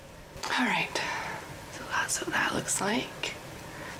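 A woman speaking softly, close to a whisper, in short breathy phrases.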